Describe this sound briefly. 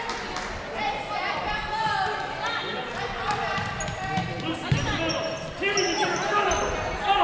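Basketball game sounds in an echoing gym: the ball dribbling on the hardwood floor under players' and spectators' voices.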